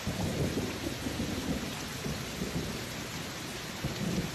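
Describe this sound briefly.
Steady heavy rain with deep rolling thunder.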